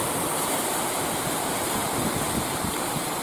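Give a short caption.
Surf and waves washing steadily, with wind buffeting the microphone.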